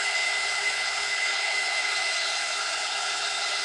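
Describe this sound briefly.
Handheld blow dryer running steadily, a rush of air with a steady high whine, drying a fresh coat of paint.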